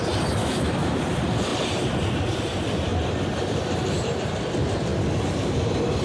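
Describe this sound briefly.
Autorack freight cars rolling past at close range: a loud, steady rumble and clatter of steel wheels on the rails.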